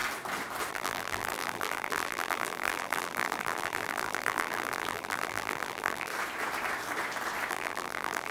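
Audience applause: many people clapping, breaking out just after the start and holding steady.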